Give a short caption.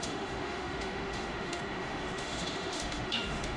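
Chopped carrots, peas and mushrooms sizzling steadily in an enamelled cast-iron pot, with a few light clicks as peas drop in and a silicone spatula stirs.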